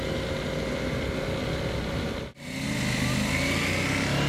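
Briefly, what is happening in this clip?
CFMOTO 800MT Explore's 799 cc parallel-twin engine heard from the rider's seat, first running steadily.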